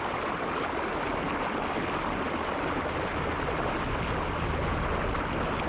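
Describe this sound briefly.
Shallow stream pouring over a low rock ledge in a small cascade: a steady, unbroken rush of water.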